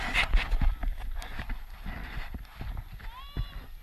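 Wind buffeting the microphone, with irregular knocks and a brief high-pitched voice near the end.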